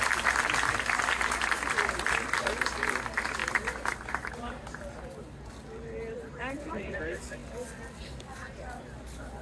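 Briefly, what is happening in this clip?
Audience applauding.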